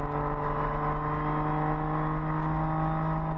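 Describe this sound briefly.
Nissan 240SX's engine and road noise heard from inside the cabin while cruising, the engine note holding a steady pitch.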